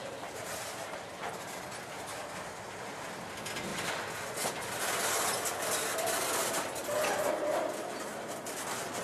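Empty centerbeam flatcars rolling past, their steel wheels clicking over the rail joints, with a faint wheel squeal about five and a half seconds in.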